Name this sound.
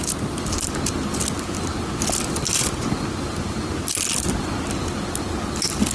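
beads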